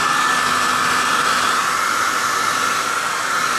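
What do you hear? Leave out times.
Hair dryer running steadily: an even rush of blown air, strongest in the upper middle.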